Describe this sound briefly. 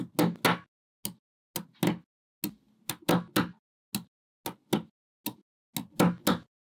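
Small neodymium magnet balls clicking and snapping together one by one as a model is built from them, with quick runs of rattling clicks.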